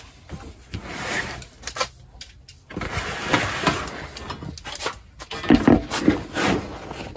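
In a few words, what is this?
staple gun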